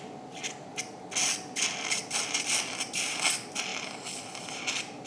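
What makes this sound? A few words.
surgical suction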